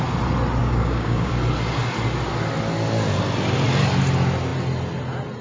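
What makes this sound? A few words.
vehicle engine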